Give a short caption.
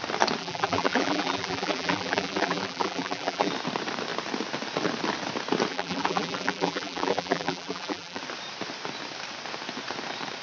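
Steady rain falling, with drops tapping on an umbrella overhead in a dense, irregular run of small ticks.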